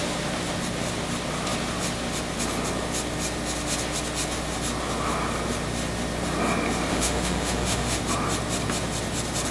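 Pencil scratching on paper in many quick, short strokes, faint: hand shading of a pencil drawing.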